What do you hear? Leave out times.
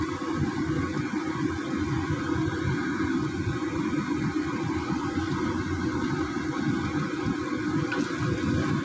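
Coconut milk boiling hard in a pan as it is cooked down for latik, a steady bubbling, stirred with a wooden spatula that gives a few light knocks.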